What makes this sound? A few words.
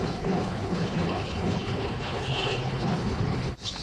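bird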